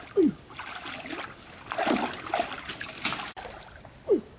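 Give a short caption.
Shallow stream water splashing and sloshing in short irregular bursts as a person wades and reaches through it with hands and feet, with small falling plops of dripping water.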